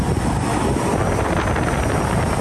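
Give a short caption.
Loud canal express boat under way, its engine running with a steady low drone over the rush of water and wind.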